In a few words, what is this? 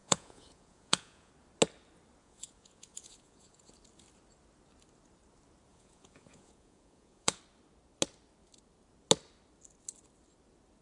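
hand saw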